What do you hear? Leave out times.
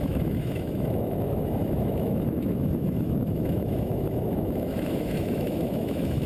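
Loud, steady rush of wind buffeting an action camera's microphone on a fast downhill run over packed snow.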